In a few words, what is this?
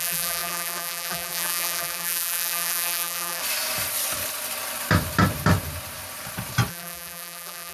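food sizzling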